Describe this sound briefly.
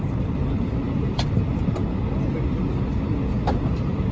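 Steady low rumble inside a parked Airbus A321 cabin at the gate during boarding, with faint passenger voices and a few light clicks and knocks.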